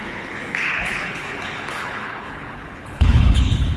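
Table tennis ball ticking sharply off bats and table during a serve and rally. About three seconds in, a loud low rumble of thuds sets in under the ticks.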